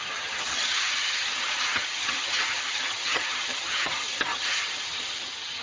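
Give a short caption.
Garlic sizzling steadily in hot oil in a steel wok, starting suddenly and staying loud, with a spatula scraping and clicking against the wok as it is stirred.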